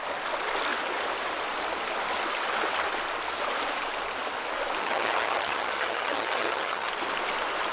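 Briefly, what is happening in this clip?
Shallow, rocky stream flowing over riffles: a steady rush of water.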